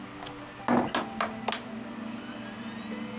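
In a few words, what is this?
RC helicopter motor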